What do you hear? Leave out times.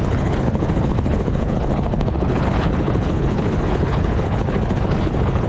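Small helicopter in flight, its rotor and engine running steadily and loud, heard up close from a camera mounted on the outside of the aircraft.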